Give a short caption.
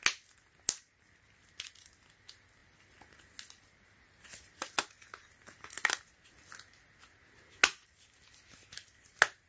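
Irregular sharp clicks and taps of a rugged plastic phone case being handled and pressed onto a Samsung Galaxy Z Flip 6 folding phone, with light crinkling in between.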